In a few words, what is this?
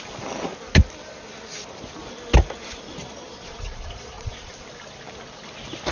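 wood knocking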